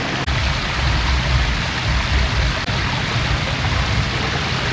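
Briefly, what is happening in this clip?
Shallow creek water running steadily over a concrete channel, a continuous rushing splash.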